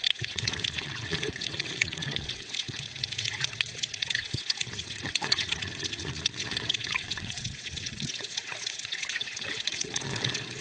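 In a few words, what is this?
water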